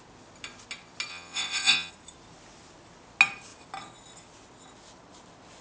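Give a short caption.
Irregular clinks and knocks, about ten in all with short ringing, as a glass jar and the forged steel holdfast are set down and moved on the steel face of an anvil.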